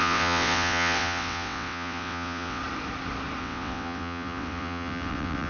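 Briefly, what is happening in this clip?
A passenger train passing at speed.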